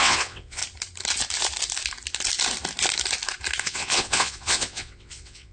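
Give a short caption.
Foil wrapper of an Upper Deck hockey card pack crinkling and tearing as it is ripped open.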